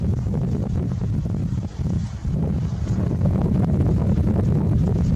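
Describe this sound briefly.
Boeing 747-8F freighter's four GEnx turbofans at takeoff thrust during the takeoff roll: a loud, deep jet rumble throughout.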